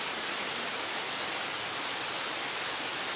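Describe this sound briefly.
Steady rain falling in a forest: an even hiss of drops, with the odd louder single drip standing out.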